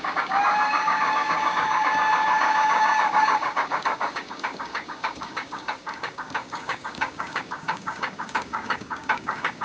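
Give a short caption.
Sound decoder in a Bachmann OO-gauge GWR 94XX pannier tank model playing steam locomotive sound through its 26x14x7 speaker: a steady beat of exhaust chuffs as the loco runs.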